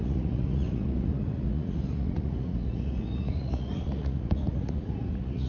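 Aviary ambience: a steady low background rumble with faint bird chirps and a few light clicks, mostly between about three and five seconds in.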